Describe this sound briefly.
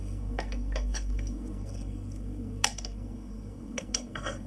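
Small plastic toy pots, clear plastic lids and a toy spoon clicking and clattering as they are handled and set on a plastic toy stove: scattered light knocks and taps over a steady low hum.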